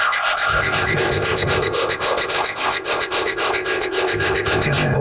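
Round steel file rasping against the ring end of a steel combination wrench clamped in a vise, in rapid, even back-and-forth strokes. The filing stops abruptly near the end.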